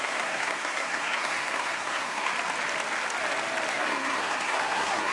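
Audience applauding steadily, with a few voices calling out in the crowd.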